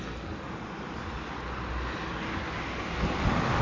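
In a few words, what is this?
vehicle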